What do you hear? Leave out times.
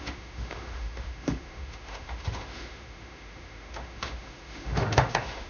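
Hands handling a wooden model ship and pressing small pins into its wooden moulding: scattered light clicks and rubbing.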